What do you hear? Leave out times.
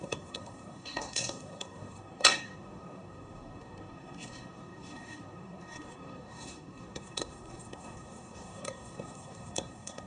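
Metal wire whisk stirring flour into a wet dough mixture in a glass bowl, with scattered clinks and taps of the wires against the glass.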